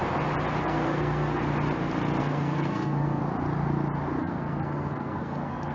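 Road traffic: steady engine hum and tyre noise from vehicles on the street.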